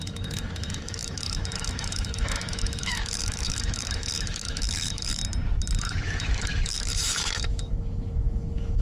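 Spinning fishing reel being wound in, its gears giving a fast run of rattling clicks, with a short louder burst of noise about seven and a half seconds in.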